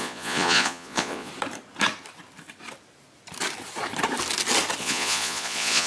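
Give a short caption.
Packaging being handled: a cardboard box opened and plastic wrapping and a zip bag crinkling and rustling, with scrapes and knocks, in irregular bursts.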